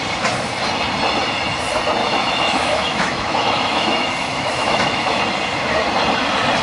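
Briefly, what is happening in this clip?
Container freight train of flat wagons rolling past at speed close by: a steady rumble, with sharp clacks from the wheels over the rail joints throughout.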